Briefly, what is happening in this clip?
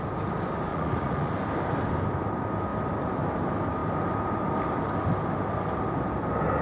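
Low drone of a large ro-ro passenger ferry's diesel engines as the ship passes close by, with wind noise on the microphone.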